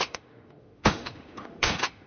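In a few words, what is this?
shotgun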